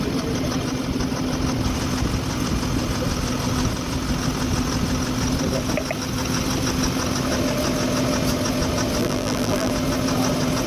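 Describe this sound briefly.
Milling machine spindle turning a boring bar that cuts out the bore of a forklift steering axle housing, peeling off a steel chip.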